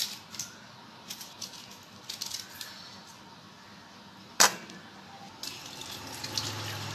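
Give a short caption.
A kitchen tap running into a stainless steel sink, the water splashing loudly while a steel bowl is rinsed under it.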